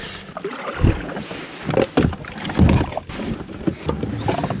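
Hollow knocks and thumps on a plastic fishing kayak's hull as gear is handled on deck, with three louder ones about a second apart. In the second half a low, steady hum sets in.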